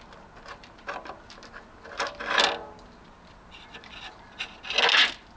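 Shallow aluminium foil food tray scraping and clattering against a wooden step as two cats eat from it and push it about, with small clicks and two louder scrapes about two and four and a half seconds in.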